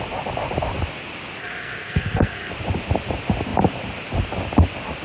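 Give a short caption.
Handling noise.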